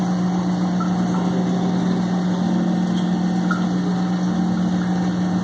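Steady hum of a running aquarium pump with an even hiss of circulating water.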